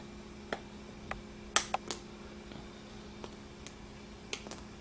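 End-cutting pliers snipping the tails off plastic wire ties on a plastic kneepad frame: a series of sharp clicks, the loudest two close together about two seconds in, over a steady low hum.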